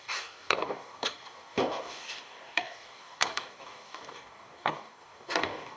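Hollow plastic knocks and scraping as the air intake tube is twisted and pulled off the engine's throttle body, about eight sharp clunks spread unevenly over several seconds.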